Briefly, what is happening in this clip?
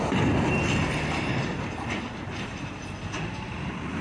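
Garbage truck approaching down a residential street: steady engine and road noise that slowly fades.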